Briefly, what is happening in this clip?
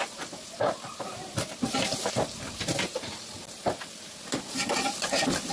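Food sizzling in a pan on a gas stove, with quick knife cuts on a cutting board through much of the time.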